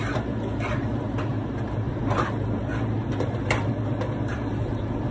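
A spoon stirring rice and salt cod in a metal pot, ticking and knocking lightly against the pot at irregular intervals, over a low steady hum.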